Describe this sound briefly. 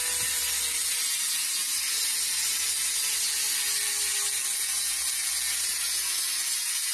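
Nine-pawl, 108-engagement bicycle freewheel buzzing as the rear wheel coasts: a fast, even ratcheting that slowly drops in pitch as the wheel slows.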